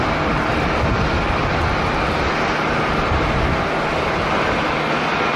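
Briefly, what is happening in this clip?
Jet engines of a Boeing 737-800 airliner running in a steady, even roar as it rolls out along the runway after landing.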